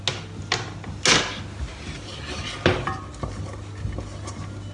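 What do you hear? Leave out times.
Wooden spoon knocking and scraping against a nonstick saucepan as chopped onion is stirred: irregular sharp knocks.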